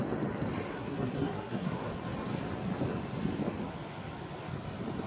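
Wind noise on the microphone and street traffic while riding a bicycle along a city road, an uneven rushing without speech.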